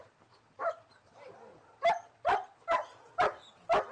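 A dog barking: one sharp bark about a second in, then a steady run of sharp barks, about two to three a second, from two seconds on.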